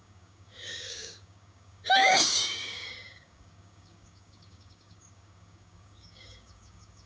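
A person sneezing from hayfever: a sharp breath in about half a second in, then one loud sneeze that trails off into an exhale.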